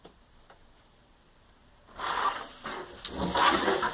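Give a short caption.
Rustling and scraping as a grapevine wreath dressed with ribbon bows and artificial sunflowers is handled and slid across a table.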